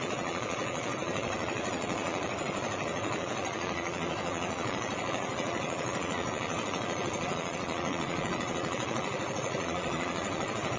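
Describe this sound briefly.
A small engine running steadily at an unchanging speed.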